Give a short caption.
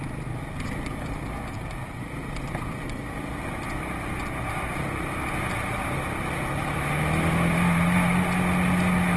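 Four-wheeler (ATV) engine running under way on a dirt trail.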